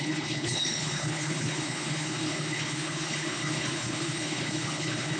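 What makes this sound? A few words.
water flow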